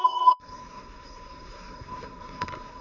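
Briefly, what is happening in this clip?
A loud, steady test-tone beep.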